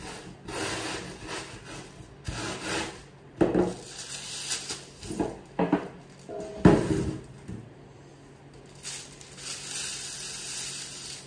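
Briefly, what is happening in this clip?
Wooden rolling pin rolled and pressed back and forth over biscuits in a plastic bag, crushing them to crumbs in repeated uneven scraping, crunching strokes with plastic rustling.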